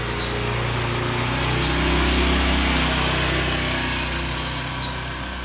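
A low, steady motor hum that swells about two and a half seconds in and then eases off, with a few faint clicks over it.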